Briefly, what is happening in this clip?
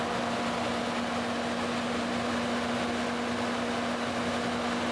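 300 kW Generac standby diesel generator set starting.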